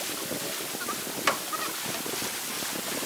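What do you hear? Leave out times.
Lake water lapping and wind on the microphone as a steady wash of noise.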